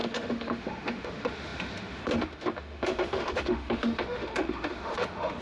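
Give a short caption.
Small metal pry tool working at a Jeep Wrangler JL's rear plastic cargo trim panel: irregular clicks, taps and scrapes of metal on hard plastic.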